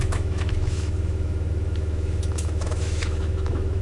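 Scattered faint clicks and taps of a stylus on a tablet screen as the pen tool is picked from a menu and ink is coloured in, over a steady low electrical hum.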